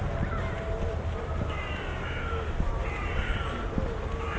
Halle_World_Listening_Day_200718
WLD2020, World Listening Day 2020, in Halle, double path synchronized recording
In Halle Ziegelwiese Park, Saturday, July 18, 2020, starting at 7:48 p.m., ending at 8:27 p.m., recording duration 39’18”
Halle two synchronized recordings, starting and arriving same places with two different paths.
This is file and path B:
A- Giuseppe, Tascam DR100-MKIII, Soundman OKMII Binaural mics, Geotrack file:
B – Ermanno, Zoom H2N, Roland CS-10M binaural mics, Geotrack file:
Sachsen-Anhalt, Deutschland, 18 July, 19:48